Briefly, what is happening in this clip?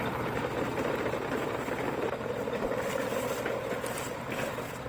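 Truck engine running.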